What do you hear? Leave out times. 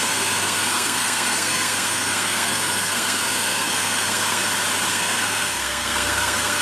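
Hegner scroll saw running steadily as its blade cuts a fine fretwork pattern in a thin wooden board.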